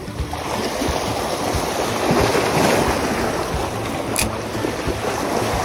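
Small sea waves washing and splashing over the rocks of a stone breakwater. A single sharp click sounds about three-quarters of the way through.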